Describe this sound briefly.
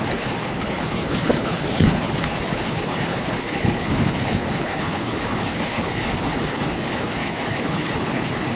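A handful of sharp knocks and thuds from gymnastics equipment, as a gymnast jumps to the bar and lands on mats.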